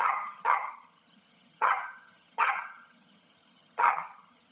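Small dog barking five times in short, sharp yaps, two close together, then a pair, then one more. It is demand-barking for its toy.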